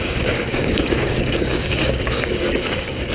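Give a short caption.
Downhill mountain bike rolling fast over a dirt trail: a steady rumble of tyres and wind buffeting the microphone, with the bike rattling.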